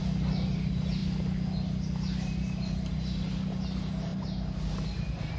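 A bird's short, high, falling chirp repeated roughly every three-quarters of a second, over a steady low hum.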